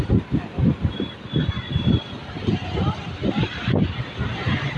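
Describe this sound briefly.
Wind buffeting the microphone in irregular low gusts, over a steady hum of road traffic.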